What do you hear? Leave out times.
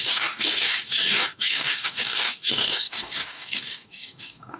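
Paper crinkling and rustling in a quick, irregular run of crisp bursts.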